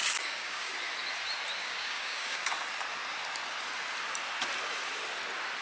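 Metal spoon clicking and scraping against a plate while eating, a few short sharp clicks spread through, with a cluster near the start. Under it runs a steady outdoor hiss with faint high bird chirps about one and a half seconds in.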